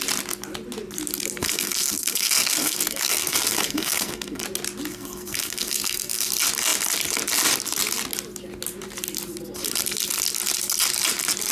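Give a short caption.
Foil trading-card pack wrappers crinkling and tearing as packs are ripped open by hand.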